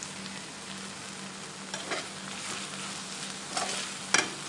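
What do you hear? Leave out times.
Sliced sausage in tomato sauce sizzling steadily in a frying pan.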